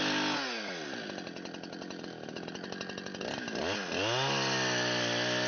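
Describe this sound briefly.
Chainsaw engine running at high revs, cutting into a tulip poplar being felled.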